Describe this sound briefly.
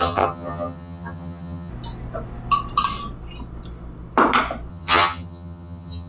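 Metal canning lids clinking and tapping against a steel pan and glass jars as they are lifted out and set on the jar mouths: scattered light clinks.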